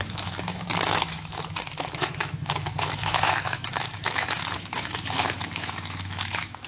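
Butter paper crinkling continuously as it is peeled from under a hardened slab of jaggery-and-spice dry kadha.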